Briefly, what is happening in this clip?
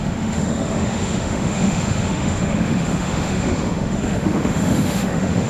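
Boeing 929 Jetfoil running foilborne at speed: its gas turbines make a steady high whine over the rush of the waterjet spray.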